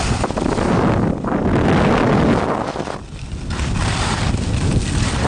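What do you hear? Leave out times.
Wind rushing over the microphone of a camera carried by a downhill skier at speed, mixed with the scrape of skis on packed snow. The rush dips briefly several times and swells again.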